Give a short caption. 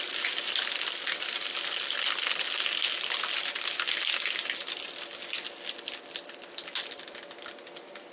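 Liquid nitrogen boiling and hissing against a balloon animal dipped into it, with a dense crackling and crinkling of the chilled rubber as the balloon shrivels while the oxygen inside condenses.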